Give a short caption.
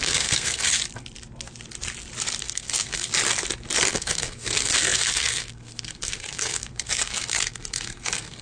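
Baseball card pack wrappers crinkling as they are torn open by hand, with cards riffled and flipped through.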